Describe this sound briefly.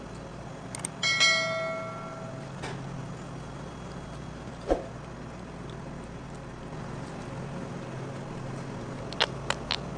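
Commercial kitchen ambience: a steady low hum, with a few sharp clicks and knocks.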